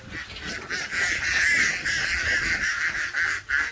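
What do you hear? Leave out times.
Flock of domestic ducks quacking, a rapid run of short, repeated calls.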